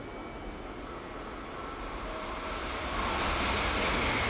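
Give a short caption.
Tokaido Shinkansen N700-series train passing straight through the station at high speed, up to 250 km/h here.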